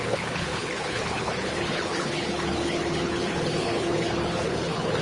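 Motor cruiser's inboard engine running steadily as the boat passes close by, with water churning and splashing along its hull.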